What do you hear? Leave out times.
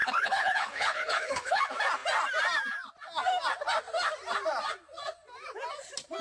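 Onlookers laughing and snickering, with a little talk mixed in.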